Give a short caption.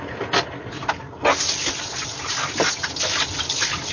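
German Shepherd-type dog panting as it is towel-dried.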